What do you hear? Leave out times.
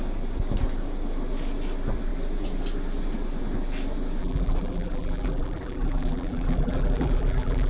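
Steady low mechanical hum and rumble of room background noise, with a few faint clicks.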